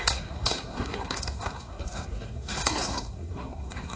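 Alaskan malamute puppy faintly chewing and crunching frozen carrot pieces, a scatter of small irregular crunches.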